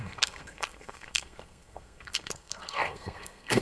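A person chewing soft spätzle pasta close to the microphone: wet mouth sounds with scattered small clicks.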